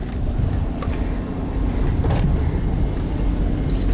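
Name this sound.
engine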